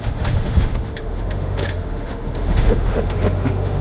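Motorhome engine running at low speed, heard from inside the cab, with frequent clicks and rattles from the cab fittings as it rolls slowly over the lane.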